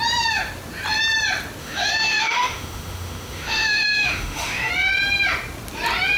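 Six faint, high-pitched cries, each rising then falling in pitch and lasting about half a second, repeated roughly once a second with a short pause halfway.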